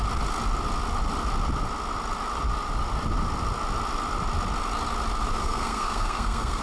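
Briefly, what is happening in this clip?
Crawler excavator's diesel engine running steadily as the machine digs and dumps mud, a low rumble with a steady higher whine above it.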